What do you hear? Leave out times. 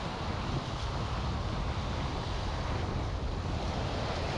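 Surf washing over a rocky shore, with heavy wind buffeting on the microphone.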